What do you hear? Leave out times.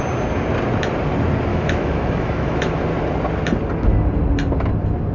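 A steady rumbling noise with sharp metallic ticks that ring briefly, scattered unevenly throughout.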